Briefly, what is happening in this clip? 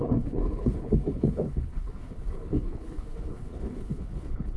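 A camera going under the surface of a shallow stream.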